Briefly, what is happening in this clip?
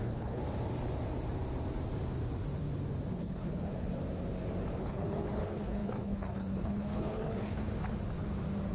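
Motorcycle engine running at road speed, with wind rushing over the microphone.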